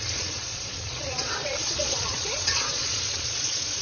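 Duck curry sizzling in a two-handled pot over a wood fire while a metal spoon stirs and scrapes through the pieces. The sizzle is a steady hiss.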